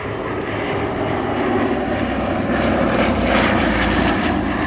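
Twin radial piston engines and propellers of a Douglas C-47 Dakota droning in a low display flypast. The sound grows louder to a peak about three and a half seconds in, then begins to ease.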